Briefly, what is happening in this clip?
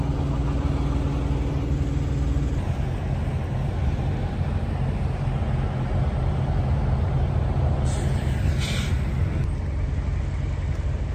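Idling diesel semi-truck engines, a loud, steady low rumble.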